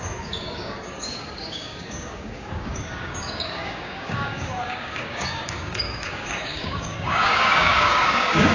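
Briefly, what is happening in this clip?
Basketball gym during a game.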